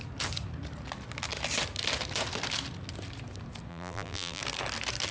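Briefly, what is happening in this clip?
Clear plastic shrink wrap crinkling and crackling as it is peeled and torn off a new phone's box, in irregular crackles.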